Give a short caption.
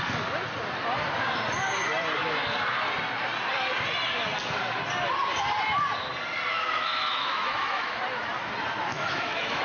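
Indoor volleyball play echoing in a gymnasium: the ball being struck, with short high squeaks that fit sneakers on the court. Players and spectators talk and call out throughout, no words standing out.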